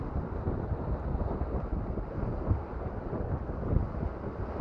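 Strong sea wind buffeting an action camera's microphone: a low, rumbling noise that keeps up throughout, with sharper gusts now and then.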